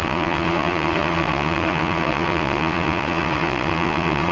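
Aerial lift bucket truck's engine idling steadily, a constant low hum with no change in pitch or loudness.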